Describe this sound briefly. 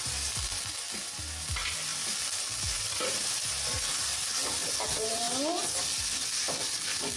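Blended chili-and-shallot spice paste sizzling steadily as it is sautéed in hot oil in a metal wok, with a spatula stirring and scraping it and knocking lightly against the pan.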